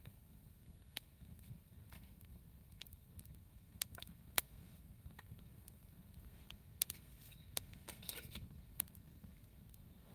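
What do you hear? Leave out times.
Split-wood campfire crackling.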